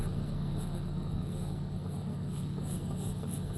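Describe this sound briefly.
Graphite pencil scratching across paper in irregular short sketching strokes, over a steady low hum.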